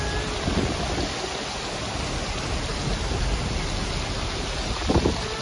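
Wind buffeting the microphone over a steady rushing roar of fast-flowing floodwater. One gust, about a second before the end, is the loudest.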